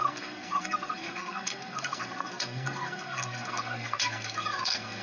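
Stiff cardstock being handled, folded and creased by hand, giving scattered light clicks and rustles, with a faint steady low hum from about halfway in.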